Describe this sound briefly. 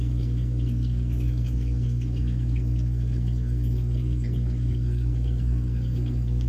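Aquarium pump running with a steady low hum.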